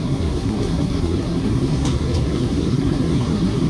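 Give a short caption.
Cabin noise of a jet airliner taxiing.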